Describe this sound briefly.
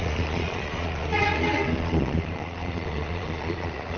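Diesel-hauled passenger train passing close at speed: a deep locomotive engine rumble with rushing wheel and coach noise.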